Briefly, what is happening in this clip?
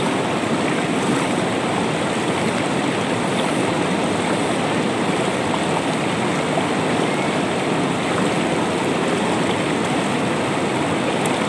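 Shallow rocky river flowing over and around boulders: a steady, even rush of water.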